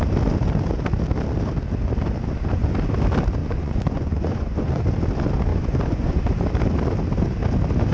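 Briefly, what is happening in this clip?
Steady wind noise buffeting the camera's microphone on a motorcycle cruising at highway speed, a dense low rumble with no breaks.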